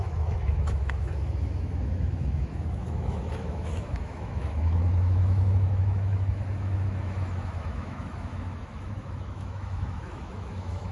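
Low rumble of passing road traffic, swelling for a few seconds about halfway through.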